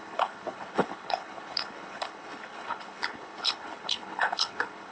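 Chewing a mouthful of steamed vegetable momo: wet mouth clicks and smacks in an irregular run, coming faster and louder in the second half.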